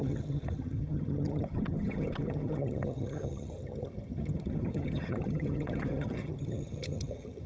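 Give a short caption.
Underwater sound of a diver breathing.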